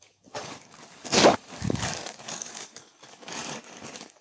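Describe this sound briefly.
Irregular rustling and crinkling as items are handled and packed, mixed with knocks and rubbing of the handheld phone.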